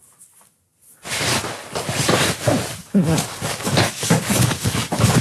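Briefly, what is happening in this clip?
A man pulling off a jacket: continuous fabric rustling and scuffing.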